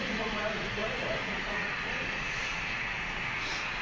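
Steady, loud, even hiss of background noise, with faint voices in the background.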